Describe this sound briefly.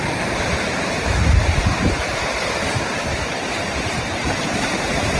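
Sea surf washing on a sandy beach, a steady rush.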